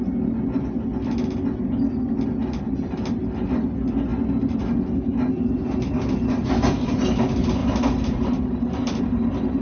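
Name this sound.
auto-rickshaw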